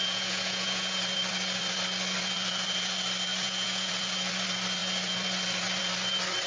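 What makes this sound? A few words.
orbital sander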